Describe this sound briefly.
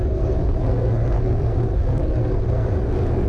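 Wind buffeting a handlebar-mounted action camera, with tyre and road rumble from a gravel bike rolling on pavement: a loud, steady low rush, with a few sudden shifts in the hiss.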